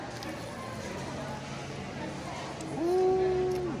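A woman's held closed-mouth "mmm" hum with a mouthful of food, one steady note just under a second long about three seconds in, over the steady background noise of a busy indoor room.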